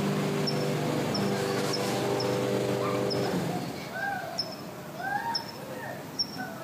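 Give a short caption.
Outdoor ambience.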